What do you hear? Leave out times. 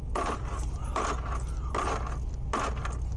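Push-ups on a bunk.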